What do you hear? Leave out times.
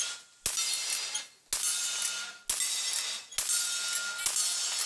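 A cowboy action shooting stage: a fast string of revolver and rifle shots, each answered by the ring of a steel target.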